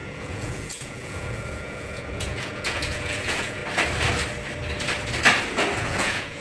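Scrapes, rattles and knocks of a long aluminium cabinet profile being handled and carried, with one sharp knock about three-quarters of the way through.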